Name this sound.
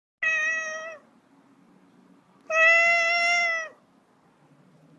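cat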